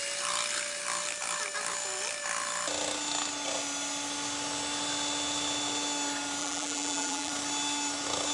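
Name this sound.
hand mixer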